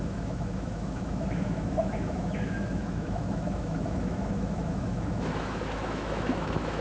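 Steady low hum and hiss of an old film soundtrack, with a few faint, short high chirps in the first half. The hiss turns brighter about five seconds in.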